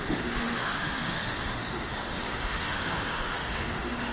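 Lionel model trains running on the layout's track: a steady mechanical whir and rattle of wheels and motors, swelling a little about half a second in.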